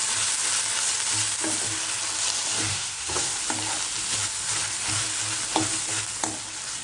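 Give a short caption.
Chopped onions and capsicum sizzling in oil in a stainless steel pan, stirred with a metal spatula that scrapes and clicks against the pan now and then.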